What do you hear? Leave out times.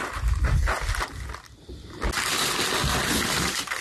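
Plastic and cardboard packaging of a cat-treat advent calendar being handled and crinkled: a few clicks.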